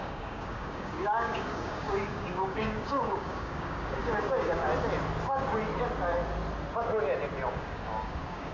Legislative Yuan - Protest
Protest, Speech, Sony PCM D50 + Soundman OKM II